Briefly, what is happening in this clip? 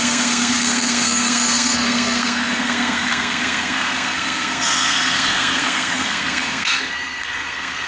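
Automatic wood lathe running: a steady motor hum under the scraping of the cutting tool turning a spinning wooden blank into a knob, the higher-pitched cutting sound coming and going in spells.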